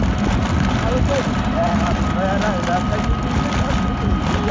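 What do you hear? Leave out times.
Street traffic ambience: a steady low rumble of engines.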